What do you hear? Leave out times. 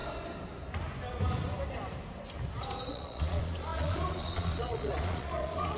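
Basketball dribbled and bouncing on a hardwood gym floor during play, with players and spectators calling out, echoing in the gymnasium.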